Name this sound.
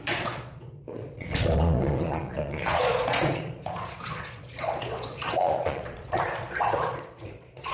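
water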